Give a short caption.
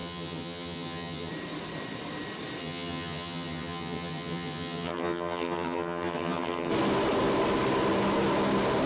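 Allison T56 turboprop engines of a P-3 Orion running on the ground: a steady turbine whine with several high tones over a propeller hum.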